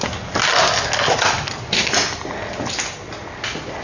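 Irregular crunching and rustling, like something being crushed or brittle material breaking under pressure. The loudest crackle comes just over half a second in, with smaller ones around one and a half and two seconds in.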